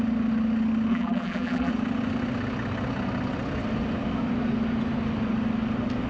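Busy city street traffic, with a large vehicle's engine idling close by as a steady low hum.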